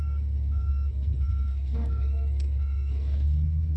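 Rear-loading garbage truck's back-up alarm beeping about one and a half times a second over the low, steady running of the truck's engine; the beeps stop about three seconds in.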